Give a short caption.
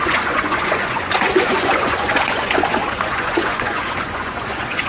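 Water lapping and trickling.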